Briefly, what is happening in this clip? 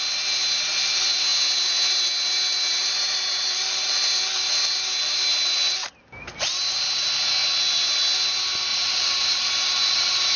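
DeWalt cordless drill running steadily with a yellow nylon drill-brush attachment spinning against a terracotta pot, a constant motor whine.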